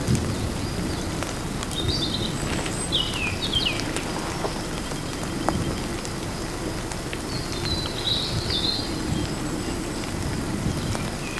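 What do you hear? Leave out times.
Songbirds singing short, separate phrases and trills in woodland after rain.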